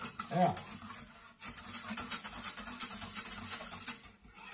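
A utensil stirring a thickening milk custard in a saucepan, scraping repeatedly round the bottom of the pan, with a brief vocal sound about half a second in.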